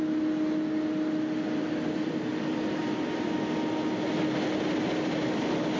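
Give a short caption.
John Deere 7930 tractor's six-cylinder diesel engine working hard under load while pulling a PTO-driven power harrow through the soil. It gives a loud, steady drone at an even pitch as the tractor drives past.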